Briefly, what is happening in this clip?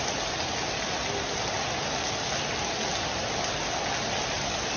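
Heavy rain falling: a steady, even hiss with no let-up.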